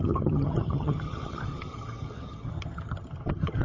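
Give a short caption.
Scuba diver's regulator breathing heard underwater through a GoPro housing: exhaled bubbles rumbling and gurgling most of the time.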